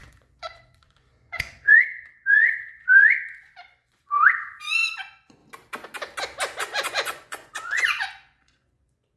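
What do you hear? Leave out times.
Indian ringneck parakeets calling: a string of short rising whistles with bursts of harsh, raspy chatter in between.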